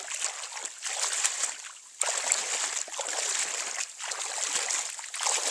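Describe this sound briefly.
Feet wading and splashing through shallow creek water, a steady run of sloshing steps while a canoe is walked up the channel on a line.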